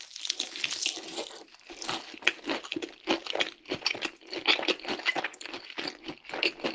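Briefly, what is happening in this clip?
Close-miked crunching and chewing of crispy fried chicken, a dense run of rapid crackles broken by a few brief pauses.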